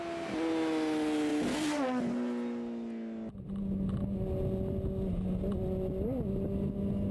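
A motorcycle engine passing by, its note sliding down and then dropping sharply in pitch about one and a half seconds in. After a sudden cut about three seconds in, a motorcycle engine runs steadily at cruising speed, heard from a following bike with wind rumble, with one short rev near the end.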